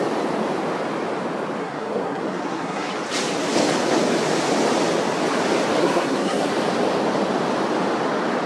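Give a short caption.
Ocean surf breaking on a sandy beach, a steady wash that swells louder with each breaking wave. Wind is buffeting the microphone.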